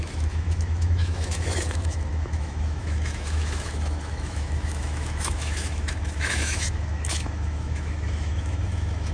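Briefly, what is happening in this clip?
Hand pruning shears snipping and squash leaves rustling and scraping as lower leaves are cut away, in scattered sharp clicks.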